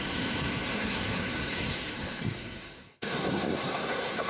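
Steady rush of running water pouring from the base of a mossy stone wall, fading away into a sudden cut about three seconds in. After the cut the water noise comes straight back, with people's voices near the end.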